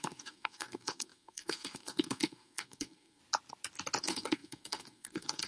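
Typing on a computer keyboard: quick, irregular keystrokes, with a short pause about halfway through.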